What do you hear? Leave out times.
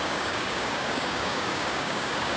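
Mountain stream rushing over rocks in whitewater rapids, a steady, even roar of water.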